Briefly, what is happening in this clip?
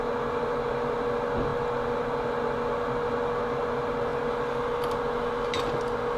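Steady hum of a small bench fan or motor with a constant tone in it, unchanging throughout.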